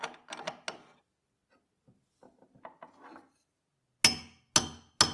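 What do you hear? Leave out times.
Small hammer striking a pin punch to drive out the hinge pin of an old brass Zippo lighter.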